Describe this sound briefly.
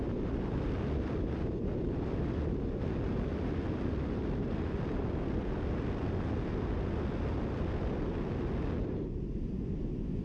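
Wind buffeting the camera's microphone during a fast road-bike descent: a loud, steady low rumble.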